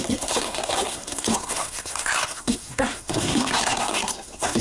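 Plastic nesting eggs handled and pulled open by hand: a run of sharp clicks and snaps with rustling between them.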